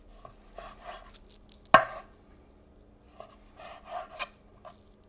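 Chef's knife slicing raw top sirloin into thin strips on a wooden cutting board: soft slicing and scraping strokes, with one sharp knock of the blade on the board about one and a half seconds in.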